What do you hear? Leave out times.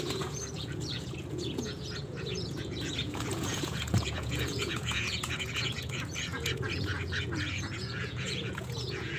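Mixed birds calling.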